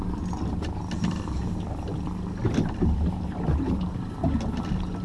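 Small motorboat on the water: a steady low hum with water lapping against the hull and a few light knocks and clicks.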